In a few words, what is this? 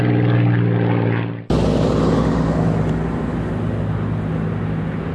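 aircraft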